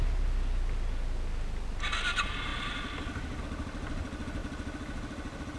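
Dirt bike engine running and easing off, its level falling as it settles to a slow, even pulsing beat from about three seconds in. A brief higher-pitched sound comes about two seconds in.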